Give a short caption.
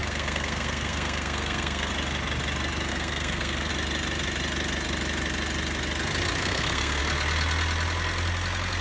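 Diesel engine of a 10 kW silent diesel generator set running steadily, heard with the enclosure doors open.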